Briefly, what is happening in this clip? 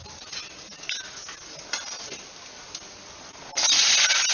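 Mustard seeds and spices crackling and popping in hot sesame oil in a steel kadai.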